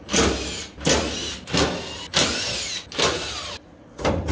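Cordless drill-driver whirring in about six short bursts, each rising and falling in pitch, as it backs out the screws holding a sheet-metal motor cover panel.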